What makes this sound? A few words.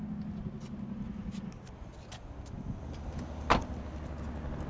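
car door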